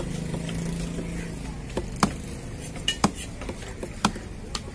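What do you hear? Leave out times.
Large knife chopping fish flesh into chunks on a wooden log block.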